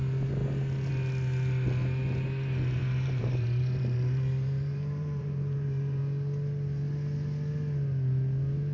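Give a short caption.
Snowmobile engine running steadily under way, pulling a towed seat over snow. Its drone dips slightly in pitch a few times.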